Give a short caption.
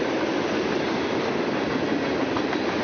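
Freight train cars rolling past close by: a loud, steady clatter of steel wheels on the rails that does not let up.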